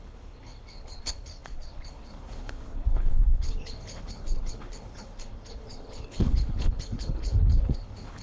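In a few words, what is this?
wildlife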